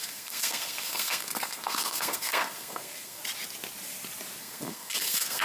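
Paper pages of a paperback picture book crinkling and rustling as the book is handled and a page is turned. The crackling comes in two spells, the first about half a second in and the second near the end.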